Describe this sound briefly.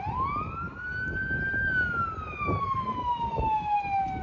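Emergency vehicle siren: a few quick yelps.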